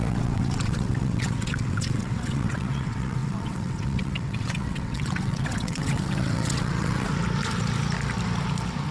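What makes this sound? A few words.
engine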